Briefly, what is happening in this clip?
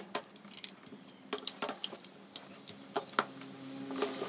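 Plastic housing of a small hot air gun being closed up and screwed together: irregular sharp clicks and taps of the plastic shell and a screwdriver.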